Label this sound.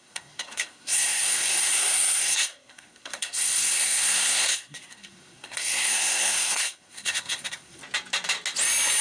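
drill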